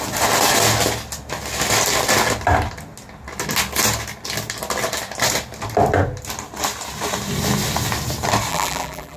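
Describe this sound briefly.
Water running in short spells, with scattered knocks and clatter of kitchen items being handled.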